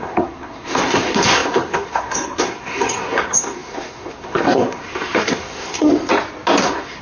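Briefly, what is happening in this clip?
Socket ratchet clicking in spells as bolts are run in, mixed with scattered knocks of metal parts being handled.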